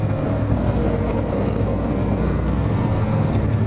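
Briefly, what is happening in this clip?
John Deere 8225R tractor's diesel engine running steadily under load while towing a trailer, its low drone shifting in pitch a few times. A few sharp clanks come in along the way.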